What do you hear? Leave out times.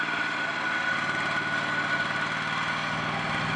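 Kubota ZT155 single-cylinder diesel engine on a two-wheel walking tractor running under load, pulling a loaded trailer through mud. It runs with a steady knocking chug and a high whine.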